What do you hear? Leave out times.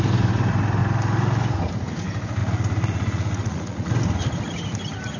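Motorcycle engine of a tricycle (motorcycle with sidecar) running on the move, heard from inside the sidecar.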